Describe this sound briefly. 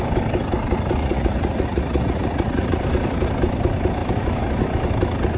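KTM enduro dirt bike's engine running steadily under way over rough ground.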